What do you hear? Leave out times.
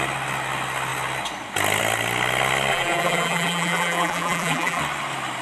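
Mahindra 575 DI four-cylinder diesel tractor engine idling steadily.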